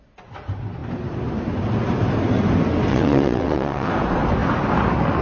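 Two die-cast Hot Wheels monster trucks rolling fast down a long orange plastic track: a steady rolling rattle and rumble of their wheels on the plastic. It starts about half a second in.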